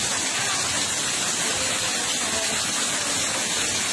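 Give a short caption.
Fast-flowing muddy water rushing past a concrete edge, a steady, even rush.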